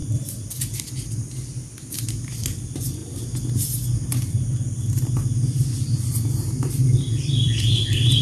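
A sheet of origami paper being folded and creased by hand gives faint crackles and taps over a steady low hum. A brief high chirping comes near the end.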